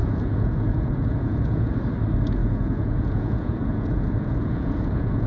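Steady low rumble of a car cruising at about 80 km/h, tyre and engine noise heard from inside the cabin.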